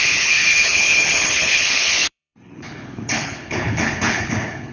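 A loud, steady hiss that cuts off suddenly about two seconds in. It is followed by a run of hammer knocks, about two a second, ringing in a large, bare concrete hall.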